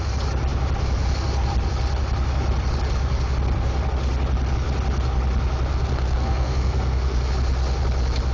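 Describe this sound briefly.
Semi truck's engine droning steadily under tyre and road noise, heard from inside the cab while cruising on the highway.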